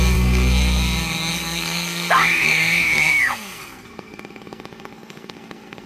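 Chainsaw sound running with a steady drone, a high shrill tone cutting in for about a second near the middle; the saw then winds down in pitch and stops about three and a half seconds in, leaving only a faint background.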